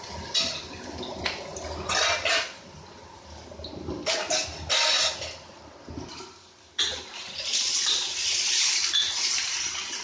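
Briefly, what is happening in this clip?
Diced raw potatoes sizzling in hot oil in a wok, with several sharp knocks of a metal spatula against the wok.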